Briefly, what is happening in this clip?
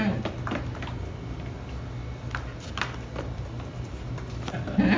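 Ten-day-old Hollandi-breed goat kids bleating.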